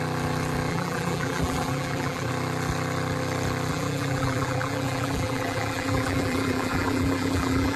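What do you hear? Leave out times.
Mega truck's engine running hard and steady while its paddle tires spin in deep mud, the truck stuck in the pit.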